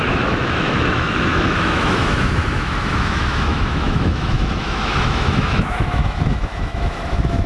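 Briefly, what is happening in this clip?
Heavy diesel engines of BM-30 Smerch rocket launcher trucks running as they drive, with wind on the microphone.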